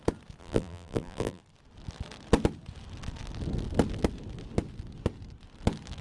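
Aerial fireworks shells bursting overhead in a quick series of about a dozen sharp bangs, some in close pairs, with a low rumble swelling around the middle.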